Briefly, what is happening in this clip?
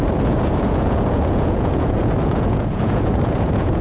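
Steady low rumble of highway driving: wind buffeting the microphone with tyre and road noise, as tractor-trailers pass close alongside.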